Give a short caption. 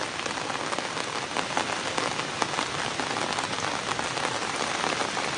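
Steady rain falling: an even hiss flecked with many small drop ticks.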